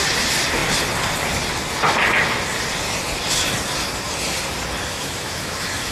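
Steam locomotive working slowly, its steam exhaust chuffing and hissing, with one brief louder burst a little over one and a half seconds in.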